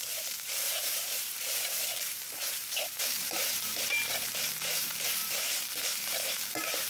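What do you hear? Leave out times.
Metal spatula scraping and knocking against a steel wok in irregular strokes while chopped dried red chili frying in oil sizzles with a steady hiss.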